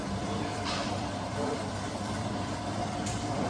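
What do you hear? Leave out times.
Steady low mechanical hum, like an engine running, with a couple of faint clicks.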